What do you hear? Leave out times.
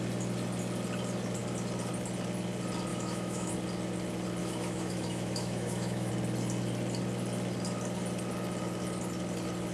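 Aquarium pump humming steadily, with water bubbling and trickling in the tank.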